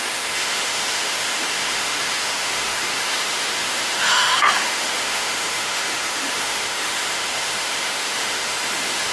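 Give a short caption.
Pork belly strips sizzling on a hot grill pan.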